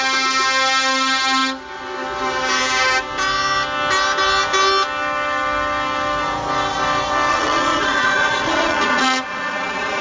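Truck air horns blowing, several at once at different pitches, over passing lorries' engines. Long blasts break off about two seconds in, a string of short toots follows around four seconds in, then long held blasts that change pitch.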